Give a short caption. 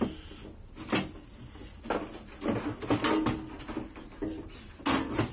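Sheet-metal cover of a Bauknecht appliance's casing being pressed and knocked into place by hand: a string of irregular clacks and knocks.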